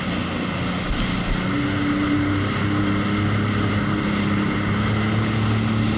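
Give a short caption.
Jet ski engine running at a steady, held pitch over a broad hiss.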